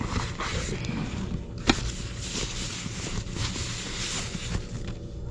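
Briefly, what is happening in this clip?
Packaging being handled during an unboxing.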